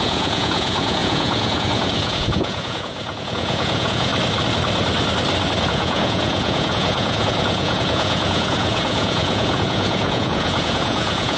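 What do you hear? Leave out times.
Engine-driven soya bean thresher running.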